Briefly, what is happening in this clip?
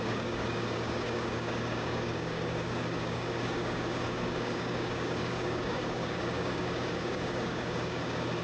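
Interior sound of a Honda Prelude club-racing car's engine running at steady, moderate revs while lapping at reduced pace behind the safety car, over steady road and wind noise in the cabin.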